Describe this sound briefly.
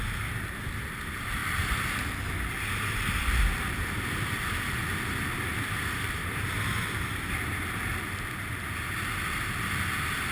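Skis running down a snowy piste.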